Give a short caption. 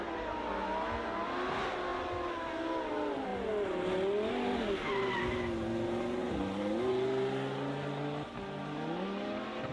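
Lamborghini Huracán drift car's engine revving hard.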